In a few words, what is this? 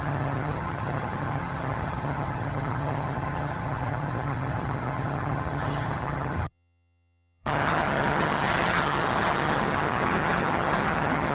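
road traffic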